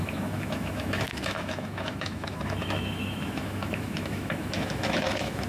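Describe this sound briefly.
A cat crunching dry kibble: an irregular run of small crisp crunches and clicks.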